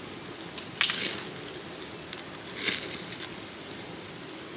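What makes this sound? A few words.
campfire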